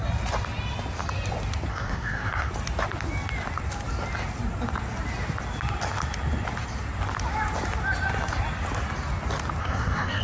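Footsteps on a park path, irregular sharp steps with one louder knock about five and a half seconds in, over a steady low rumble, with faint distant voices.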